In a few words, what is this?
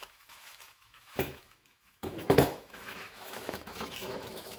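scissors and paper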